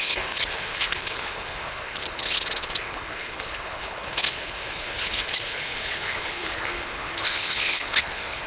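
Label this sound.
cordless drill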